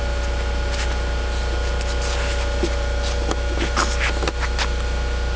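Steady low hum and hiss of an old camcorder recording, with a few faint rustles and small clicks between about two and a half and four and a half seconds in.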